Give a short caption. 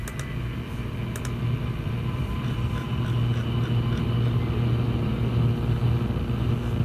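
Radio static from an SDRplay RSP2 receiver tuned in the longwave band.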